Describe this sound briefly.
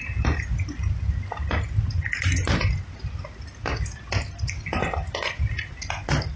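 Domestic cat chewing small treats, a run of irregular crisp crunches.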